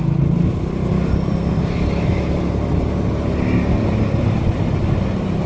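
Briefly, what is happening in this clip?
Motorcycle engine running under way, its pitch rising and falling with the throttle, over steady road and wind rumble.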